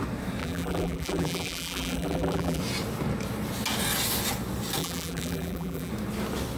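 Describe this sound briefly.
Snow shovel scraping snow across wooden deck boards in about five separate strokes, with a few sharp knocks of the blade between them.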